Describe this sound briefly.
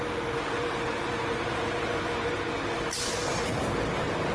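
Melt blown filter cartridge end cap welding machine running.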